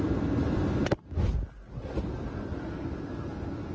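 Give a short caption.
Forced-air torpedo heater running steadily, its hot blast heating an aerosol can of starting fluid.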